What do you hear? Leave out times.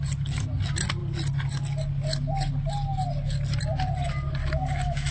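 Knife cutting and scraping in food preparation: a fast, irregular run of sharp clicks and scrapes.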